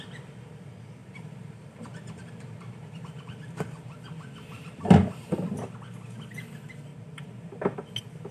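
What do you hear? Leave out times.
Scattered light clicks and knocks from small metal hand tools and a silicone index being handled at a workbench, over a steady low hum.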